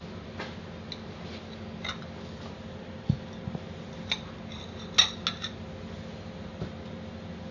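Ceramic plates and a saucer being set down on a cloth-covered table: a scattering of light clinks and taps over a faint steady hum, after a brief rustle at the start.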